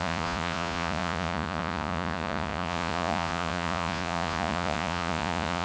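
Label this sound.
creek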